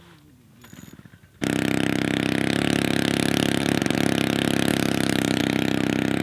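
A small engine running loudly and steadily at one constant pitch. It starts abruptly about one and a half seconds in and cuts off abruptly just before the end.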